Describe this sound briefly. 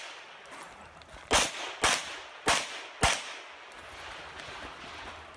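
A pistol fired in a run of sharp shots, mostly in quick pairs, with short pauses between groups as the shooter moves through a practical-shooting stage.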